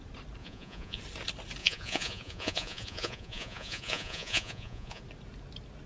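A person chewing a mouthful of burrito close to the microphone: irregular soft wet clicks and crackles, busiest in the middle few seconds.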